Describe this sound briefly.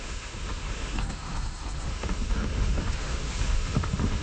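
Mountain bike ridden on a dirt trail: tyres rumbling over the ground, with the chain and frame rattling in frequent short clicks and knocks, and wind buffeting the microphone.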